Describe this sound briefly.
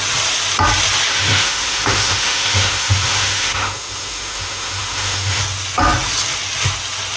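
Udon noodles, chicken and vegetables sizzling steadily in a hot wok over high heat while being stir-fried, with the spatula clicking and scraping against the pan now and then.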